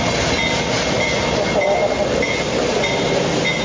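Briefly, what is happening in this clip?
A train running through a grade crossing.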